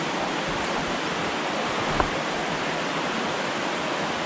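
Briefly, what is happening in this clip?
Creek water running steadily over a rocky riffle, an even rushing hiss.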